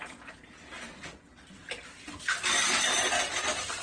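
Dishes being washed by hand in a kitchen sink: faint clinks of plates, then a sharp clink a little under two and a half seconds in and the steady rush of water running over the dishes.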